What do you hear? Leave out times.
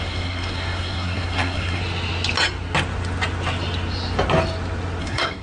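Metal tongs clicking, knocking and scraping against a cooking pan as pieces of seasoned raw meat are turned and moved, over a steady low hum.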